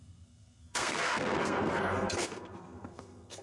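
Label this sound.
gunshot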